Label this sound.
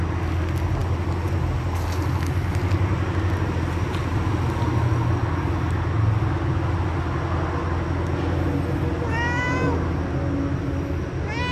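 cat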